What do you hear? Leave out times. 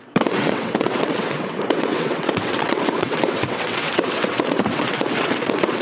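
Fireworks show: dense volleys of sharp cracks and bangs with crackling, coming in waves.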